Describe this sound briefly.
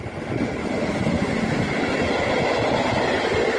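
Freight train of open wagons, hauled by an electric locomotive, passing at speed: a loud, steady rolling rumble of wheels on rails with a light clatter.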